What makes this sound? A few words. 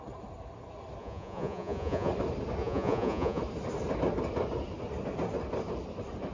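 train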